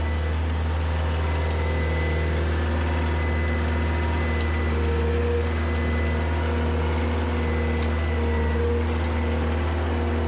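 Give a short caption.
Compact cab tractor's diesel engine running steadily while it works soil with its front-end loader, a strong low hum throughout. A thin high whine comes and goes above it.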